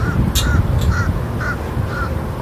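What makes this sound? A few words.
bird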